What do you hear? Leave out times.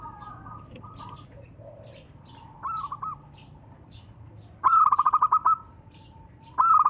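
Zebra doves cooing.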